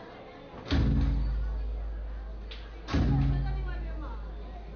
白沙屯拱天宮, Tongxiao Township - Inside the temple
Inside the temple
9 March 2017, 10:26